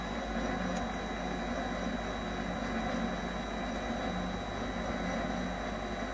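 MX-210V mini lathe running steadily, its chuck spinning as the tool takes a light chamfer cut on a rubber block. It makes an even motor hum with a thin steady high whine.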